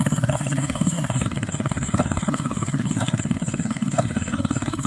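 A small engine running steadily with a rapid, even chugging, with a few faint clicks over it.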